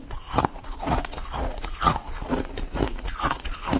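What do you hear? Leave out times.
Ice being bitten and chewed: a rapid, continuous string of sharp cracks and crunches.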